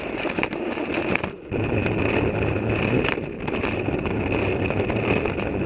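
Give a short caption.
Battery-powered Trackmaster toy train's motor and gearbox whirring steadily as it runs along plastic track, heard close up from a camera riding on the train, with a steady high whine over the rattle. The sound drops out briefly a few times.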